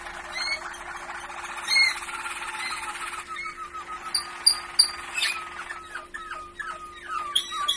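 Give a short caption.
Domestic canaries singing.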